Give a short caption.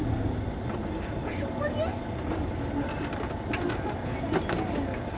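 Mercedes-Benz Citaro C2 city bus's diesel engine idling at a stop.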